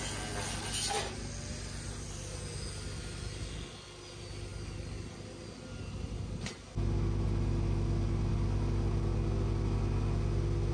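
An engine running steadily with an even low hum, loudest from about six and a half seconds in, then cutting off suddenly near the end. Before that, lighter rubbing and handling noise and one sharp click.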